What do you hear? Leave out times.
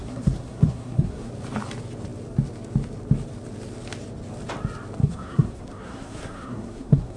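Rubber spatula folding cocoa sponge batter in a glass bowl.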